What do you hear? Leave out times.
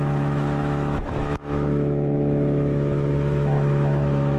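Fishing boat's engine running at a steady speed close by.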